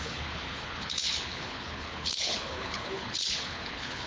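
Three sharp slapping cracks, spaced about a second apart, from a training stick striking during protection bite work with a German shepherd.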